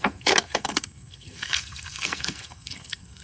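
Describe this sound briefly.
Hands sloshing in shallow pond water and pulling up water hyacinth by the roots.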